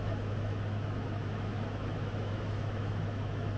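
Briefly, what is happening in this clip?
Fokker 50 turboprop's engines and propellers droning steadily in cruise, heard from inside the cockpit, with a strong, constant low hum under an even rushing noise.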